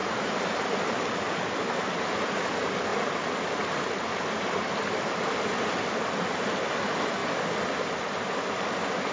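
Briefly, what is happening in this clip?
Shallow rocky stream rushing and splashing over stones, a steady dense rushing of water.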